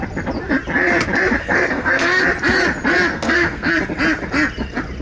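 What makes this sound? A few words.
duck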